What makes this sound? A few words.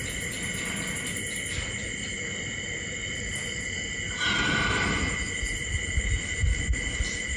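elephant breathing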